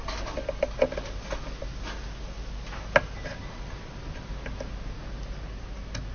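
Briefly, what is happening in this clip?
Small hand tools clicking and scraping against a steel valve-radio chassis and its wiring, in scattered light clicks over a steady low hum.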